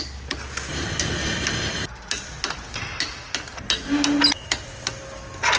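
Irregular light clicks and ticks, roughly two a second, over a low steady hum, with a brief low tone about four seconds in.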